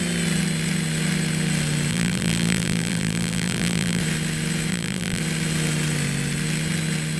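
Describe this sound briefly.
Multirotor drone's electric motors and propellers whining steadily, heard from the camera on the drone itself, the pitch drifting up and down as the motors change speed.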